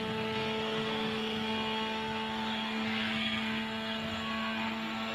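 Two-post car lift lowering a car, its motor and hydraulics giving a steady droning hum with a held whine.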